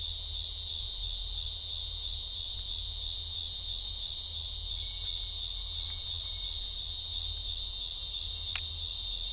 Liberty Rd, Houston, TX, USA - Bugs trains Liberty Road Summer 2021
Texas, United States, September 2021